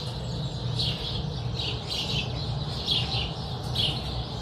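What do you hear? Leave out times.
Chorus of small songbirds, sparrows and tits among them, chirping and calling over one another in quick, high-pitched notes without a break.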